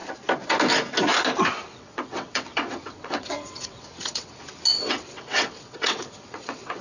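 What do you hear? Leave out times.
Bolts and metal suspension parts being handled while a new front lower control arm's bolts are fitted.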